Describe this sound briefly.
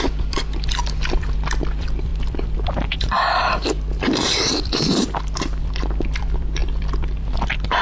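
Close-miked wet, sticky chewing and biting of a thick piece of braised eel in glossy sauce, with many small mouth clicks and several longer wet sucking sounds. A steady low hum runs underneath.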